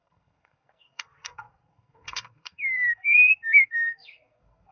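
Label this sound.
songbird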